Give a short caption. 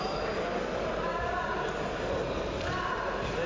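Wrestling bout in a large echoing sports hall: spectators' voices and shouting mixed with thuds of bodies and feet on the mat.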